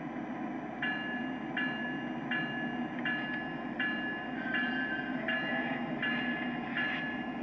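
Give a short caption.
Lionel ES44 model diesel's onboard sound system playing a steady diesel engine rumble.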